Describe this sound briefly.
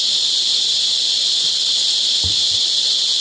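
Steady, high-pitched chorus of insects.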